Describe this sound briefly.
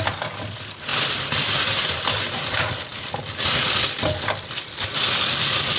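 Thin plastic freezer bag crinkling and rustling as it is handled and filled with fresh strawberries by hand, in an irregular run of small crackles.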